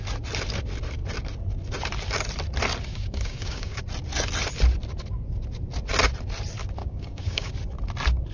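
Pomelo peel being torn off by hand: the thick rind and spongy white pith scrape and crackle in many short, irregular tears, with a few louder rips about four and a half, five and a half and eight seconds in.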